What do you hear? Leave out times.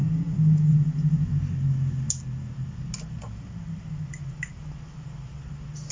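Sharpie permanent markers clicking and clattering against each other and the tabletop as they are picked up and set down: a scatter of short, sharp clicks.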